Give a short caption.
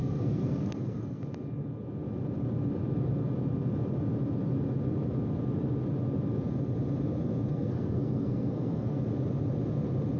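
Steady cabin roar of a jet airliner's engines and rushing air during the climb after takeoff, heard from a window seat.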